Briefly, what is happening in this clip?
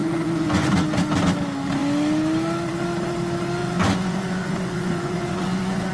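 Yutong ZK6831HGA city bus engine running at road speed, heard from the driver's cab. Its note drifts gently.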